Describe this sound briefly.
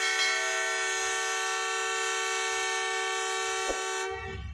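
Pakistan Railways ZCUP-30 diesel locomotive horn sounding two long, steady departure blasts.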